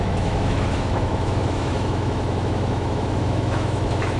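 A motor running steadily with a low, even hum, the sound of pumps at work clearing flood water. A few faint clicks over it.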